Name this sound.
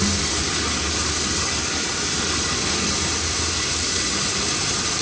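running water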